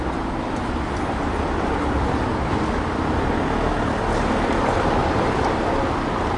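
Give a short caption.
Street traffic on wet pavement.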